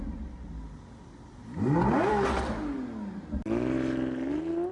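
A car engine revving: it revs up sharply about two seconds in and falls back, then after a sudden break a little past halfway pulls steadily higher in pitch, as if shifting up and accelerating.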